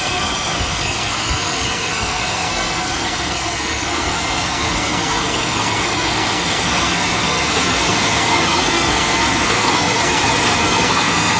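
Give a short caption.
Homemade sawmill cutting lengthwise through a coconut-palm log, a steady mechanical running with a bright hiss from the blade in the wood.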